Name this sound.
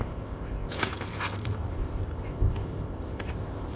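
fish splash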